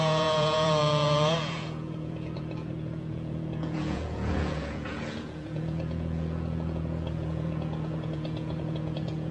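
Stihl chainsaw bucking a felled red oak log at full throttle, its pitch wavering under load, cutting out about a second in. A compact tractor's engine then runs steadily, with a brief rush of noise about four seconds in.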